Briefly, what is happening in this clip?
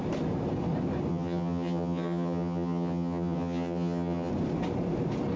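Steady rumble of engine and airflow noise inside the cabin of an Airbus A380 in flight, with its Rolls-Royce Trent 900 turbofans running and a faint steady hum. A few faint clicks come through over the rumble.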